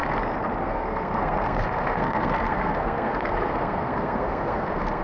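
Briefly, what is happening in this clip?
Mountain bike rolling fast over a dirt track.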